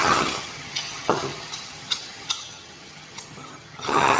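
A person slurping starch noodles from a bowl, twice: once at the start and again about four seconds in, with a few light clicks of chopsticks against the porcelain bowl in between.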